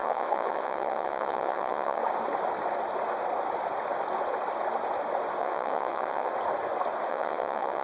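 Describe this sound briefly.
Shallow rocky stream running over stones and small cascades: a steady rush of flowing water.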